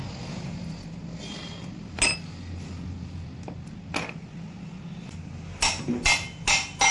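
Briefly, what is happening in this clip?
Hammer blows on a steel axle rod set in a motorcycle crankcase's 6001 bearing packed with candle wax, forcing the bearing out of its seat.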